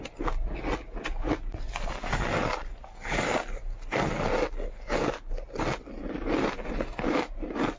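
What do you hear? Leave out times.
Shaved ice crunching as it is bitten and chewed, a dense, irregular run of crisp crunches.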